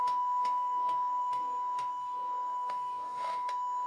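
Steady test tone from the transistor radio's speaker: the audio tone on a 455 kHz signal-generator signal coupled into the IF stage, getting through to the output, with a few light clicks over it.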